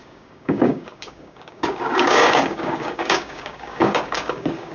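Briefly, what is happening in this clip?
Unboxing handling noise: a cardboard retail box being opened and a clear plastic packaging tray slid out and handled, with irregular rustling, scraping and small clicks and knocks.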